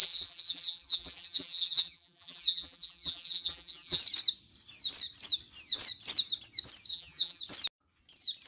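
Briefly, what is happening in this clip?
A crowded cage of dozens of white-eyes (pleci) chirping all at once: a loud, dense chorus of rapid, high, falling twitters that overlap without letup.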